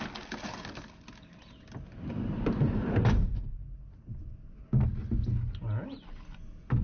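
Crinkling of a plastic snack bag, then a wooden truck-bed drawer sliding shut and ending in a thump about three seconds in. A couple more knocks follow.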